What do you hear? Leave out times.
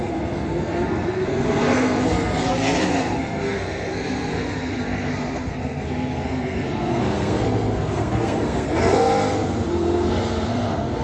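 Several 360 winged sprint car engines running laps on a dirt oval. Their pitch rises and falls again and again as the cars get on and off the throttle and come by.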